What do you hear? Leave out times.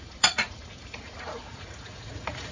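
Chicken frying in a pan with a steady sizzle as yogurt is stirred in with a wooden spoon, the spoon scraping and giving a few sharp knocks against the pan.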